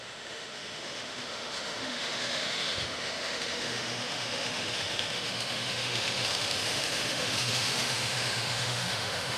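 HO scale model diesel locomotives running on a DCC layout, their sound decoders playing a steady diesel engine hum that grows a little louder over the first several seconds.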